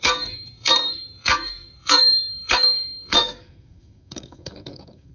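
Steel claw hammer striking directly on a rusty 1995 Honda Civic front wheel hub seated in its spindle: six sharp metal clangs a little over half a second apart, each ringing briefly, as the hub is driven out of the knuckle. A couple of faint light clicks follow.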